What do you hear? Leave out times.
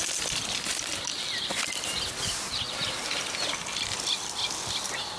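A freshly landed carp flapping and splashing in a landing net: irregular slaps and rustles, with birds chirping faintly.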